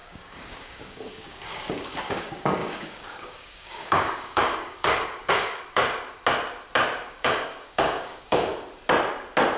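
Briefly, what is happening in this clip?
Hammer blows on wood as the steamed oak board is secured in the wooden bending jig.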